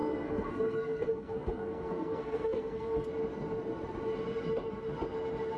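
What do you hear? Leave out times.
Hakone Tozan Railway Moha 2 electric railcars rolling past on a tight curve, with the rumble of wheels on rail and a steady high wheel squeal.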